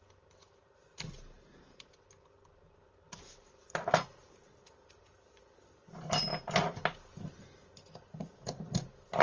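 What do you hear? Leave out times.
Small metal parts of a DOM IX lock cylinder clicking and scraping as a needle file is worked against its rings and gear: irregular, scattered metallic clinks with short pauses between them.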